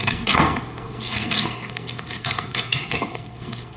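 Hook knife carving into a wooden spoon blank: short scraping cuts and sharp snicks as the blade slices shavings out of the bowl, a quick run of several cuts in the second half.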